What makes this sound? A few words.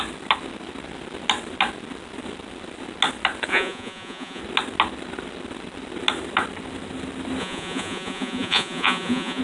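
remote control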